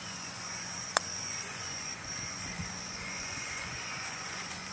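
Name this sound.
golf putter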